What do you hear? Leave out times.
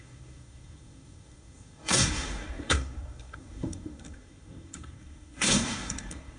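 Pneumatic nail gun driving nails to fasten wooden roof rafters to the wall top plate.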